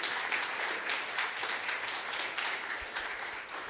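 Audience applauding steadily, the clapping thinning out near the end.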